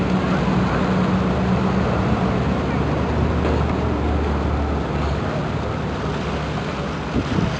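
Low steady engine drone from a large container ship passing close by, over outdoor wind noise. The drone fades about five seconds in, and a brief knock sounds near the end.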